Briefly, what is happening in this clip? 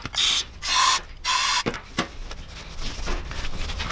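Aerosol can of brake cleaner sprayed in repeated short bursts into the oil passages of a Vanos valve body, flushing it clean.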